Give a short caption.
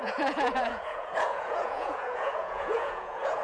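A chorus of many kennelled dogs barking at once, a steady, unbroken din from a shelter holding hundreds of dogs.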